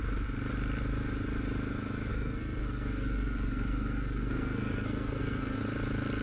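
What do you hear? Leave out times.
An ATV's engine running steadily at trail speed, heard from the rider's own machine.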